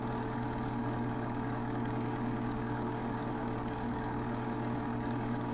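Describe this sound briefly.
Steady hum and whir of a Super 8 movie projector's motor running, even and unchanging, with a few constant tones.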